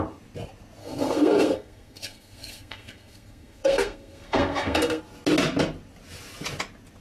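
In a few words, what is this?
food grinder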